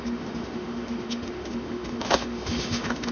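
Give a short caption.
Hands handling unboxing packaging: a cloth drawstring pouch, a cable in a clear tie and a folded card sleeve holding a cable. The handling makes scattered sharp clicks and paper crinkles.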